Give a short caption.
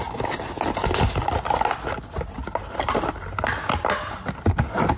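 A Hot Wheels blister pack being torn open by hand: the plastic blister and cardboard backing crackle and tear in scattered bursts.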